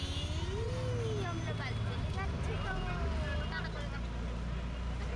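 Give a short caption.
A toddler's cooing and squeals, short rising and falling calls without words, over a steady low rumble.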